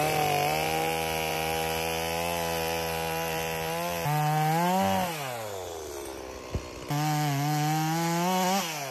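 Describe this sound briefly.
Gas chainsaw running at high revs. Its pitch holds steady.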